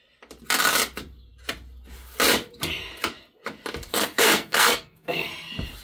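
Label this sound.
adhesive pad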